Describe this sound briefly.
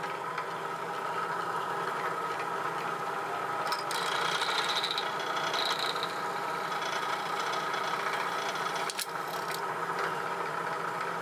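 Benchtop drill press motor running steadily, with the bit cutting into the die-cast toy car's rivets in three short stretches.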